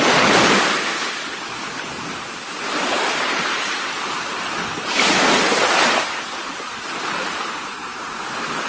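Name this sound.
sea waves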